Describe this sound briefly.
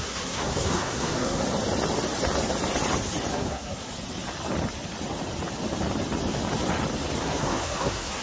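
Ocean surf breaking and washing up a sandy beach: a continuous rush that swells and eases with each wave, with wind rumbling on the microphone.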